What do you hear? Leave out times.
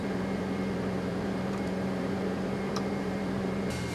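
Skid steer engine running steadily while its loader quick-attach plate engages the CPT push system's mounting frame.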